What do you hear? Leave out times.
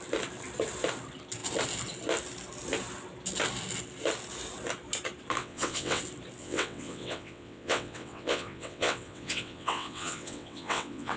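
Close-miked crunching of raw, dry Dinurado white rice grains between the teeth.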